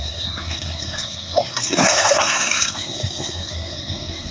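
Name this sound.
fish splashing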